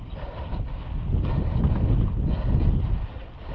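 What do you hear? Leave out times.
Wind buffeting the camera's microphone over the rumble of a mountain bike's tyres rolling fast down a rocky dirt singletrack, with a few sharp clicks from the bike.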